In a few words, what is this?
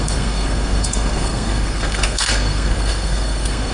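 computer mouse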